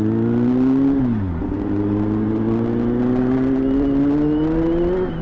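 Kawasaki Z800's inline-four engine accelerating through the gears. Its pitch climbs, drops at an upshift about one and a half seconds in, then climbs steadily again and drops at another shift near the end.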